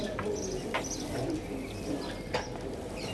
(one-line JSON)
{"title": "Saint-Martin-de-Ré, France - The marina", "date": "2018-05-20 07:30:00", "description": "The very soft sound of the marina during a quiet low tide, on a peaceful and shiny sunday morning.", "latitude": "46.21", "longitude": "-1.37", "altitude": "2", "timezone": "Europe/Paris"}